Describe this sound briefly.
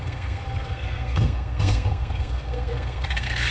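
Gauge stepper motors of a Volvo VNL truck instrument cluster whirring as the needles sweep up during the cluster's gauge test.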